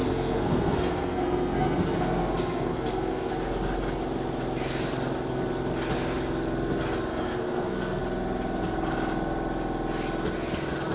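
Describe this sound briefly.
Electric train running.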